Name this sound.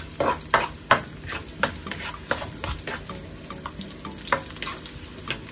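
frying garlic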